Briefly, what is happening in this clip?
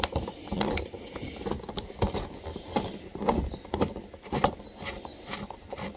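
A Phillips-head screw being turned in by hand with a screwdriver: faint, irregular clicks and scrapes of the tool working in the screw head.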